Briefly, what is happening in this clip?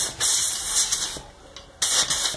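Compressed-air blow gun blasting at the top of a motorcycle fork tube in about a dozen short bursts with brief gaps between them.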